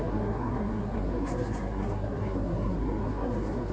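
Pen writing on paper: a faint scratching as a word is written out by hand, over a steady low hum.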